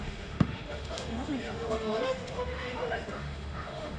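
A basketball bouncing on a hard outdoor court: a few sharp bounces in the first second or so, the loudest about half a second in, amid players' voices.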